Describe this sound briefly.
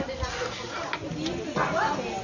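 Background voices talking softly, with a few light clicks.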